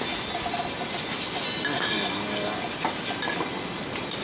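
A metal spoon stirring and tapping in small cups and bowls, giving a few light clinks. A steady faint high-pitched whine runs underneath.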